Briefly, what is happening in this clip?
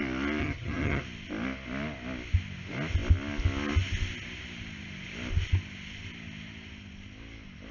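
Off-road motorcycle engine revving hard and dropping back again and again as the throttle is worked through corners and gear changes, with scattered low thumps.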